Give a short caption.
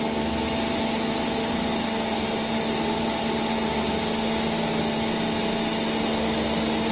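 Machinery in a PVD coating plant running with a steady drone: a constant hum with several steady tones over an even hiss.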